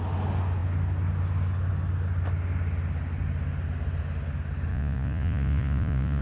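Diesel bulldozer engine running steadily as it climbs a mountainside on its tracks: a constant low drone.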